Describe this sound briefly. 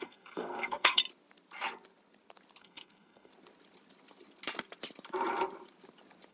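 Light metallic clinks, taps and scrapes of a four-jaw lathe chuck being handled as it is fitted to the lathe, with the rustle of a work glove. The sounds come in short scattered bursts.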